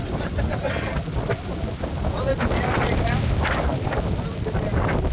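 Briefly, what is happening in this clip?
Strong wind buffeting the microphone in gusts, with people talking in the background.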